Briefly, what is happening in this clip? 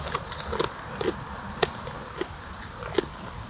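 Sheep eating feed: faint, irregular crunching and clicking of chewing and biting.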